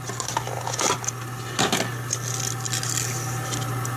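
Plastic fishing-line spool cases and packaging being handled: a scatter of small clicks and light rustling, with two louder clicks about a second apart near the middle, over a steady low hum.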